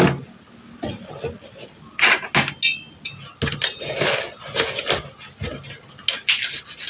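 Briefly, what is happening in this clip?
Parts and tools being handled on a repair bench: stretches of rubbing and scraping, broken by irregular sharp knocks.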